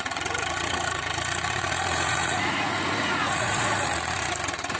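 Tractor diesel engine running under load while the tractor is bogged in deep paddy-field mud. Its revs rise and fall around the middle.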